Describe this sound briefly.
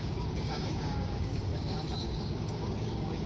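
Outdoor street ambience: a steady low rumble of traffic and wind.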